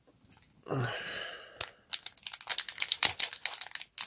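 Foil wrapper of a Magic: The Gathering draft booster pack being torn open by hand: a dense run of crackling and tearing from about halfway in.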